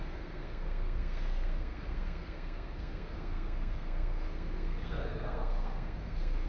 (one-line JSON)
{"title": "Chihshang Station, Chihshang Township - In the station lobby", "date": "2014-09-07 13:39:00", "description": "In the station lobby", "latitude": "23.13", "longitude": "121.22", "altitude": "271", "timezone": "Asia/Taipei"}